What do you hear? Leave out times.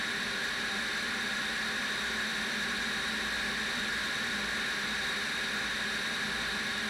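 Van's RV-10 piston engine and propeller running steadily in cruise flight, a loud drone mixed with wind rush on an externally mounted camera.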